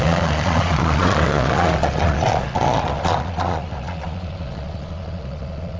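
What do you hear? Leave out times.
Snowplow pickup truck's engine running as its plow blade pushes and scrapes snow across the pavement, with scattered knocks.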